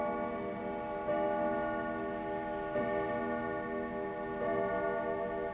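Sligh grandfather clock's Kieninger triple-chime movement striking the hour: four identical deep, ringing strokes about a second and a half apart, each ringing on under the next.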